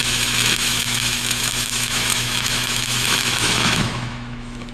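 Stick-welding arc of a 1/8-inch 7018 electrode at 125 amps DC electrode-positive, crackling steadily as a horizontal bead is run, then breaking off about four seconds in. A steady low hum remains after the arc stops.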